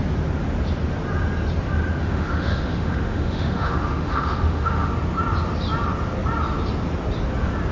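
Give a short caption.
A crow cawing.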